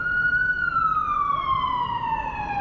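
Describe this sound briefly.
Emergency vehicle siren wailing.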